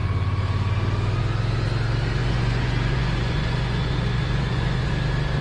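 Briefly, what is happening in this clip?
Predator 670 V-twin engine of a homemade golf-car-limo go-kart running steadily.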